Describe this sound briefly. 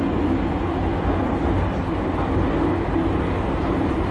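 Metro train running, heard from inside the carriage: a steady, loud noise of wheels and running gear with no breaks.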